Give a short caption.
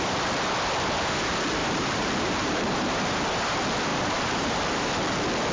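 Loud, steady wind rush buffeting the microphone of a motorcycle riding at highway speed, mixed with road noise.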